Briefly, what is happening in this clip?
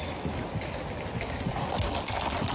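Hoofbeats of a horse circling on a lunge line over the soft dirt footing of an indoor arena.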